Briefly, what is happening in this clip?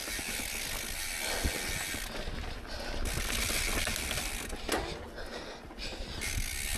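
Santa Cruz mountain bike rolling over rocky dirt singletrack: the rear hub's freewheel ratchet ticks while coasting, with the chain and bike rattling and clicking over bumps above a steady low rumble.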